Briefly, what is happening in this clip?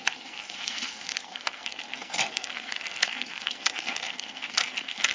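Specialized Epic Pro mountain bike descending fast on dirt singletrack: a steady rushing of tyres on the trail and wind, with frequent irregular clicks and rattles from the bike over bumps.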